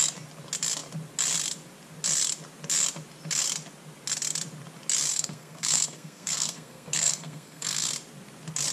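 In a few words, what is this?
ratchet wrench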